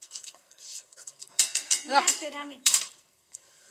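Metal cutlery clinking and clattering against dishes at a meal, a run of short clicks. A brief voice sound cuts in about two seconds in.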